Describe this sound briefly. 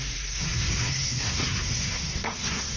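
Chopped raw pork sizzling on a hot steel griddle, the sizzle brightening as liquid is poured over it.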